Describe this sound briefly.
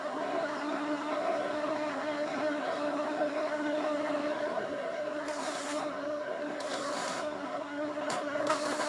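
Band saw running and cutting metal flat bar into strips.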